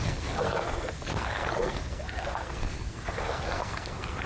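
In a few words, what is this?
wading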